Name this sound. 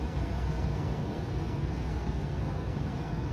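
car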